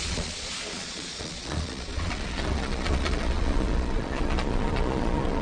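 A submarine's diesel engines running with a deep, steady rumble, joined under half a second in by a loud hiss that starts suddenly, with scattered clanks.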